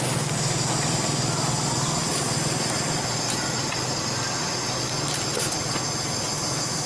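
Steady, high-pitched drone of an insect chorus in the surrounding trees, over a low steady hum, with a few faint clicks.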